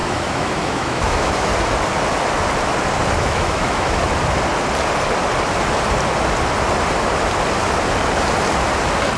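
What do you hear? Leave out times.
A fast mountain river rushing, with some wind on the microphone.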